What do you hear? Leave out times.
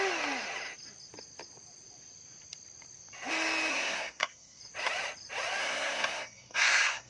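The electric gear motors of a Huina RC excavator whining in stop-start bursts as the boom, arm and bucket move.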